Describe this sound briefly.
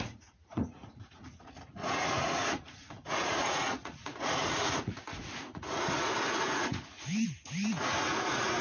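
Wooden strap cutter drawn along the edge of a hide of 6–7 oz holster and strap leather, its blade slicing off a 2½-inch strap.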